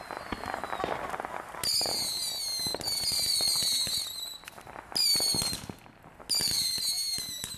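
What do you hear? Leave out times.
Fireworks: a ground fountain crackles with a dense run of small pops and one stronger pop.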